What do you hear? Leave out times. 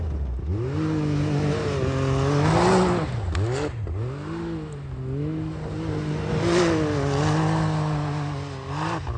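Can-Am Maverick side-by-side's engine revving up and down as it slides and spins in snow.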